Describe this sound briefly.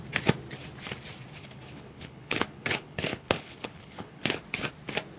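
A tarot deck being shuffled by hand.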